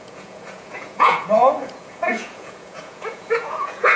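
A dog barking a few short times, played back from a training video over loudspeakers in a lecture room.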